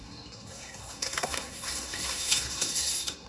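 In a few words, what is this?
whisking liquid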